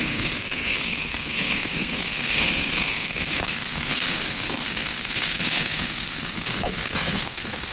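Open wood fire crackling and popping under a whole chicken roasting on a stick, with the meat sizzling, over a steady high hiss. Sharp pops stand out a few times, clearest midway and near the end.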